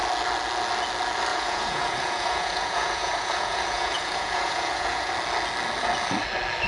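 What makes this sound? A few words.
engine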